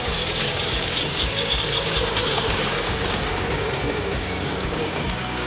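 Battery-powered Plarail toy train running on plastic track: a small motor and gearbox whirring steadily, with fast clicking and rattling of the wheels over the track.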